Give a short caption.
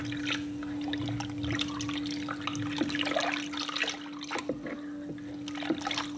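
Spatula stirring thin rice-flour and coconut-milk batter in a plastic bowl: irregular liquid sloshing and splashing with small clicks of the spatula against the bowl, as pandan paste is mixed in.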